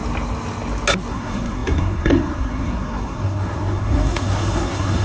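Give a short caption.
Pork broth with chunks of unripe jackfruit bubbling at a boil in a pot.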